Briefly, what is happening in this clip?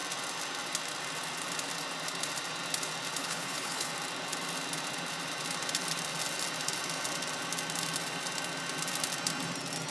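Electric hot-air charcoal lighter blowing a steady hiss into lump charcoal, with small crackles as the charcoal throws sparks.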